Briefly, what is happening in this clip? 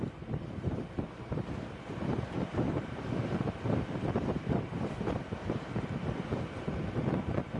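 Gusty wind buffeting the microphone aboard a sailing yacht under way, over the rush of the sea.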